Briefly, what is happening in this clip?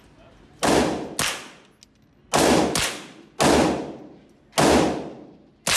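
Gunshots from an AR-15-style rifle at an indoor range: about eleven sharp shots at uneven intervals, some in quick pairs, each ringing out in the range's echo.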